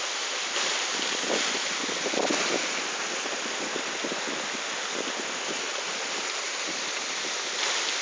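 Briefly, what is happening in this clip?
Steady rushing of the 53 m Polska Skakavica waterfall, with a few brief bumps on the microphone and one sharp click.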